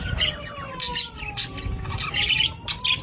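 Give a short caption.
A flock of budgerigars chattering: many short, high chirps in quick succession.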